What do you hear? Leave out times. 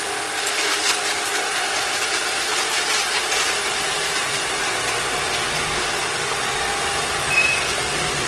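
ILIFE V7S robot vacuum running on a hard wooden floor, a steady whir of its motor and brushes picking up scattered rolled oats and powder.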